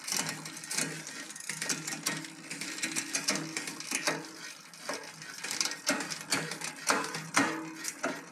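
An e-bike drivetrain turned by hand on a work stand: the chain runs over the rear cassette with a steady whir and many sharp clicks as the Shimano Acera rear derailleur shifts through the gears. It is being test-shifted after the bent derailleur hanger was realigned, and the shifts are a little hesitant.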